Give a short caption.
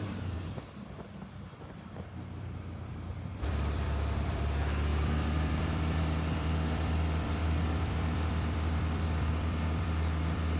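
Cummins QSB 6.7 550 hp turbo-diesel inboard driving a 9 m speedboat flat out, a deep steady engine note under a high whine, with hull and water rush.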